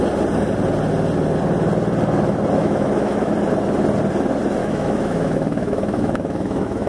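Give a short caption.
Rescue helicopter overhead at close range, its rotor and engine running at a steady, loud level with a fast, even rotor chop.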